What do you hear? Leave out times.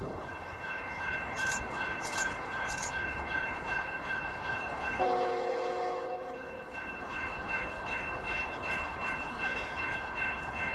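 CN freight train passing close by.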